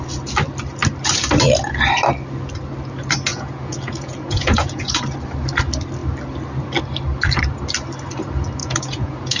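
Hands squishing raw chicken drumsticks in beaten egg in a steel bowl: scattered wet smacks and clicks over a low steady hum, with a louder brief burst about one and a half seconds in.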